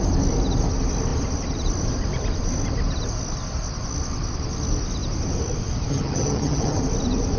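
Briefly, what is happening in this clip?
Crickets chirring in a steady high trill.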